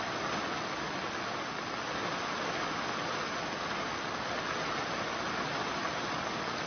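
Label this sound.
rain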